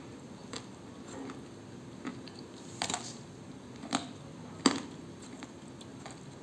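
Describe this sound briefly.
Dry Koksol eating clay being bitten and chewed close to the microphone.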